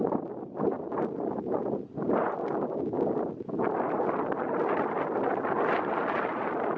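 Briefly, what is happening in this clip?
A flock of greater flamingos calling together.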